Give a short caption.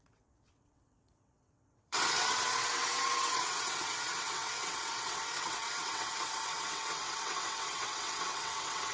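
Sun Joe corded electric chainsaw cutting into a tree trunk in two long runs with a steady whine.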